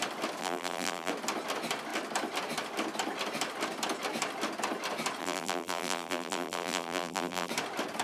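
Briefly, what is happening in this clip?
Large Dutch-made vintage industrial diesel engine running steadily, with a fast, even mechanical clatter.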